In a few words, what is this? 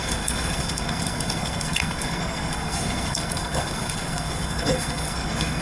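cutlery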